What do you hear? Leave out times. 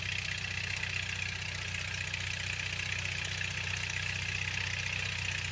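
Vintage Caterpillar crawler tractor's engine running steadily under load as it pulls a trailed plough, a continuous low mechanical drone.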